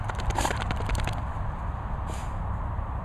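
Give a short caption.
Dalmatian digging in loose soil.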